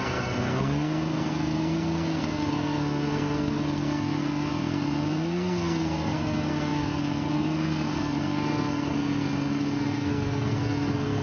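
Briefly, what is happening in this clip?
Polaris snowmobile engine running at a steady cruising pitch, with a rush of track and wind noise.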